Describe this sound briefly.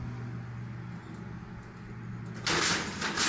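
A steady low hum.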